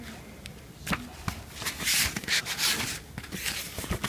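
Pages of a hardcover picture book being turned: faint paper rustling with a couple of light taps in the first half and louder rustles in the second.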